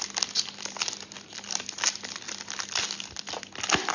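Foil trading-card pack wrappers crinkling and tearing as two packs are pulled open by hand: a dense, irregular run of crackles. The wrappers are stiff and hard to open.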